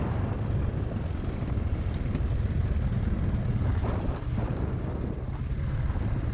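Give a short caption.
Single-cylinder four-stroke enduro motorcycle engine running while ridden.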